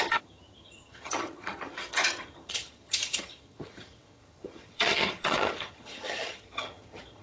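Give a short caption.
Irregular metallic clinks and knocks from hand work on a table saw's motor mount: a V-belt being fitted and the mounting bolts tightened with a wrench against the cast-iron cabinet and steel bracket.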